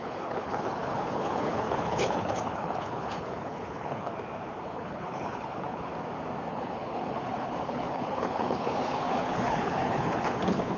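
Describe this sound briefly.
City street traffic: cars driving through an intersection, swelling and fading as they pass.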